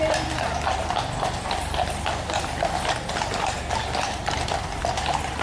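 Hooves of a troop of Household Cavalry horses clip-clopping at a walk on a tarmac road, many irregular, overlapping clops.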